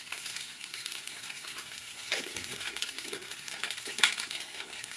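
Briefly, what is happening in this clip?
Fried rice sizzling in a wok while a metal spatula stirs and turns it, scraping and clinking against the pan.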